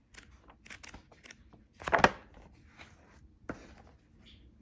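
Paper pages of a drawing book being flipped and handled: a string of short rustles and taps, the loudest about two seconds in and another just before four seconds.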